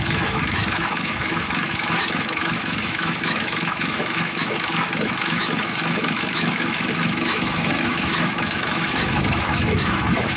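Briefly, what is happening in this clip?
Electric starter motor spinning over a Bamford SD3 6 hp single-cylinder stationary diesel to start it.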